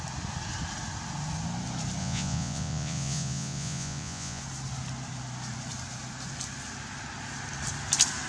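A motor vehicle's engine hum that rises about a second in, holds steady for several seconds and then fades, over a constant outdoor hiss.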